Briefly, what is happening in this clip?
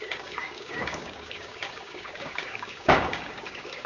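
A rooster crowing.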